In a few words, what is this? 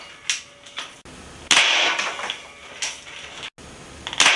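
air rifle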